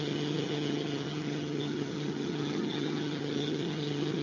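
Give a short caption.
Steady low engine drone, like motor vehicles running nearby.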